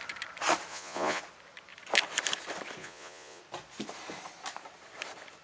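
Irregular clicks, knocks and rustles from a handheld camera being moved and set down, with a sharp click a little after one and a half seconds in.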